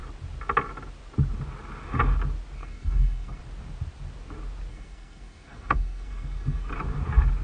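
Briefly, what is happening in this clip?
Handling noise on a plastic kayak: low thumps and knocks carried through the hull, a few sharp clicks, and stretches of rubbing and rustling.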